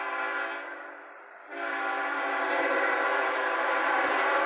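Multi-tone air horn of a CSX GE ET44AH freight locomotive sounding two blasts: a short one that fades out, then a longer, louder one starting about one and a half seconds in.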